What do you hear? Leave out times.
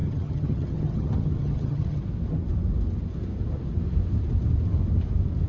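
Toyota Calya cabin on the move: a steady, low drone of engine and tyre noise on a wet road in light rain.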